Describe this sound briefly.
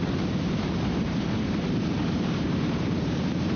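Motorcycle running steadily at cruising speed, with a constant rush of wind and road noise over the engine's low hum.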